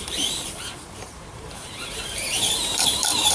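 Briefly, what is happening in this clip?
Traxxas Skully electric RC monster truck's motor whining, rising and falling in pitch with the throttle.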